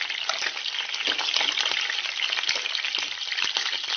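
Small whole brinjals (eggplants), slit deep, shallow-frying in hot oil in a pan: a steady sizzle full of fine crackling pops as they fry until soft.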